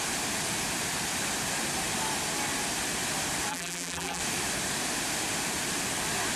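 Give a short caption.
Steady rush of a wide waterfall pouring over rock ledges, an even wash of falling water with no breaks.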